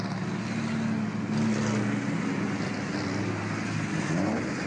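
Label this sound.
car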